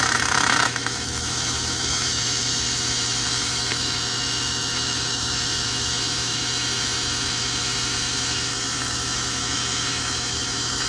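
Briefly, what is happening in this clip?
AC TIG welding arc on aluminum exhaust tubing.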